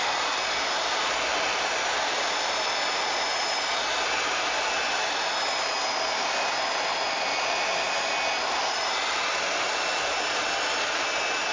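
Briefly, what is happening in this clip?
Milwaukee portable band saw running and cutting through quarter-inch aluminum with a fine-pitch blade of about 18 teeth per inch.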